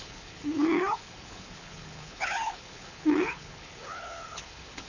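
Domestic cat meowing four times, short calls that rise in pitch, the last one fainter and held level.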